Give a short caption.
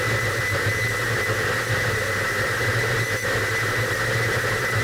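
Harsh noise wall: a very loud, dense and unchanging wall of distorted static, with a low droning band and a thin steady high tone running through it.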